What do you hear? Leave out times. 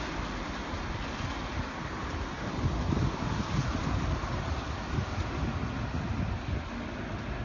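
Road traffic: cars passing on a wet road, a steady wash of tyre and engine noise, with wind buffeting the microphone.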